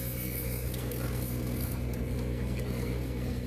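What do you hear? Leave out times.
Steady, low engine hum with an even drone.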